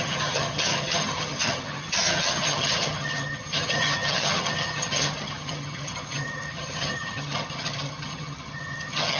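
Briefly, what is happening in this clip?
Komatsu PC200 hydraulic excavator's diesel engine running under load as it works soil, with repeated knocks and scrapes.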